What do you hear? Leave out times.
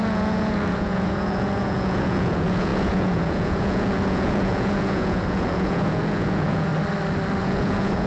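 Multirotor drone's motors and propellers humming steadily, heard close up from the camera on the drone itself, the pitch wavering slightly as it hovers and turns.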